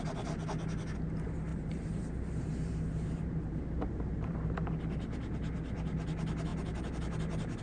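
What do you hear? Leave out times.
Pencil shading back and forth on paper, a soft continuous scratching, over a steady low hum.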